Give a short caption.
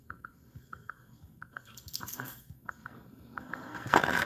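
Phone being handled: bursts of rustling and rubbing against the microphone.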